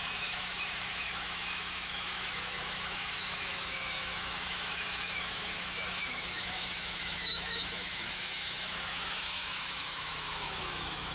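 Steady hiss of steam on a live high-pressure steam line, easing a little near the end.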